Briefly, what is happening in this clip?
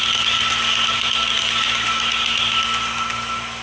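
HO scale model Railjet train, a Märklin Taurus locomotive with its coaches, running on the layout track.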